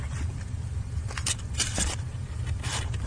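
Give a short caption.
Light scattered rustles and taps of crumpled aluminium foil being pushed and set down on carpet.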